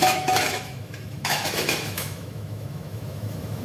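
Aluminium pressure cooker lid being worked open and lifted off: metal clanks at the start, then a longer scraping rattle about one and a half seconds in, followed by lighter metal-on-metal handling.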